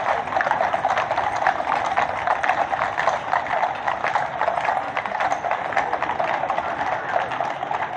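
Hooves of many Household Cavalry horses clip-clopping on the road as a mounted column walks past, a dense, irregular clatter of overlapping hoof strikes.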